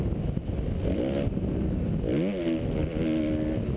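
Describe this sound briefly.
2011 Suzuki RM-Z250 motocross bike's 250 cc four-stroke single-cylinder engine being ridden hard, revving up and dropping back over and over as the rider works the throttle and shifts gears.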